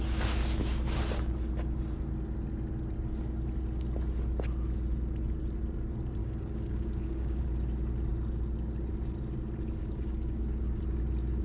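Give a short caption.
A steady low engine drone with wind on the microphone.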